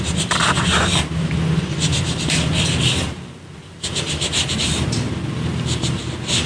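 Kitchen knife drawn in short, repeated scraping strokes through soft bread dough and across the wooden board beneath it as it cuts slits in the dough; faint, with a low steady hum underneath.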